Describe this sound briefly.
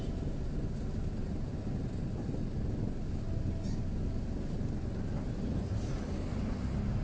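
City bus in motion, heard from inside the cabin: a steady low rumble of engine and road noise.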